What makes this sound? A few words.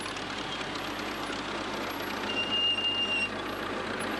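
tractor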